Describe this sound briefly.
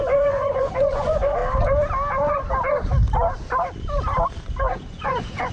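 Beagles baying.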